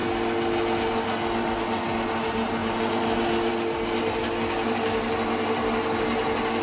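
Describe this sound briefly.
Bernardo benchtop metal lathe running steadily without a cut: an even machine hum with a steady high whine above it.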